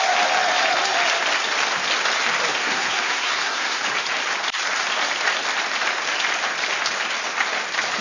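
Audience and panel applauding steadily after a speech, many hands clapping at once.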